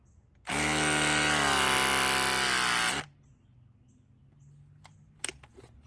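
Battery-powered refrigerant press tool crimping a 90-degree press fitting onto copper line. The motor whines steadily for about two and a half seconds, its pitch dipping slightly under load, then stops abruptly. Two sharp clicks follow.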